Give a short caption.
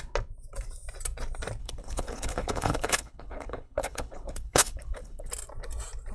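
Phillips screwdriver and small screws clicking and tapping against a laptop's bottom cover as the screws are backed out and handled: irregular sharp clicks.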